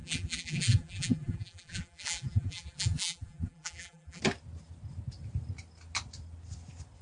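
9mm cartridges being pressed one at a time into a Glock 43 pistol magazine: a string of sharp metallic clicks at uneven spacing, several of them loud, over a low handling rumble.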